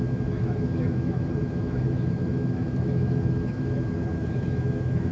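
Turboprop airliner's engines and propellers running at low power as the aircraft taxis, heard from inside the cabin. The sound is a steady low drone with a constant thin high whine above it.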